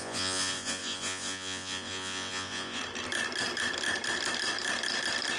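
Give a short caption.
Glass marbles released in a line rolling down a wooden marble run, clattering through the dips of the wave-track sections and knocking against each other in a dense, continuous rattle of clicks.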